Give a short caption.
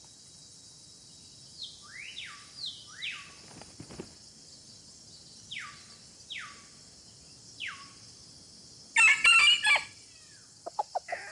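Free-range chickens calling: a rooster crowing and hens clucking.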